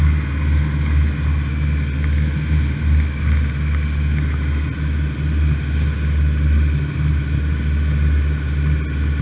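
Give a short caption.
Motorboat engine running steadily under way, heard from inside the wheelhouse with the rush of hull and water noise.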